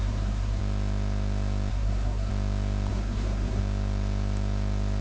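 Steady electrical hum and buzz with a faint hiss, unchanging throughout: mains hum in the recording.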